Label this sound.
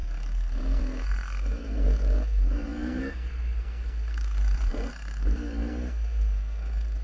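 dirt bike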